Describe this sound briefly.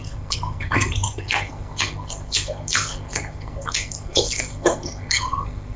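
Close-miked chewing and biting of a person eating stir-fried instant noodles and grilled chicken.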